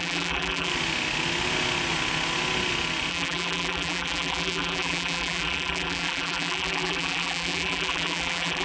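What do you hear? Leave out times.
Gunite spraying rig running steadily: engine-driven compressor and gun pneumatically blasting a cement-and-sand mix through the hose.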